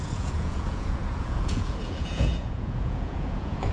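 Street background noise: a steady low rumble of traffic, with a few brief knocks and clicks around the middle and again near the end.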